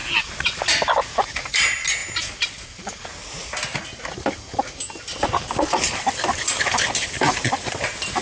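Chickens clucking softly, among scattered short taps and rustles in the grass, with a louder burst of noise near the end.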